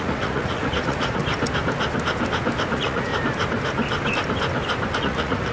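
A dog panting quickly and evenly, several short breaths a second.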